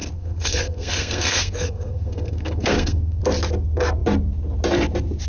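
Handling noise of a kitchen faucet being seated on a stainless sink: a short rustle of the supply hoses about half a second in, then four light knocks and clicks as the faucet body and hoses are pushed through the mounting hole, over a steady low hum.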